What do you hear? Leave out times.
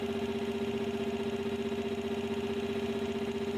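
Elgi 5 hp twin-cylinder reciprocating air compressor running under its electric motor, a loud, steady, even drone as it pumps the tank up toward its 10 kg cut-out pressure.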